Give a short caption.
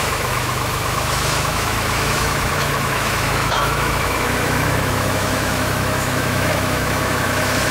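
A vehicle engine idling steadily with a low hum.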